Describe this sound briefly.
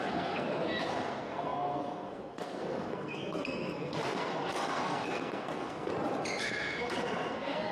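Badminton rally: rackets striking the shuttlecock in a string of sharp smacks, with short high squeaks of court shoes on the mat and voices in the background.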